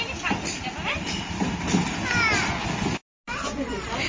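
Outdoor background of distant voices, with a couple of short falling cries about two seconds in; the sound drops out completely for a moment a little past three seconds, at a cut.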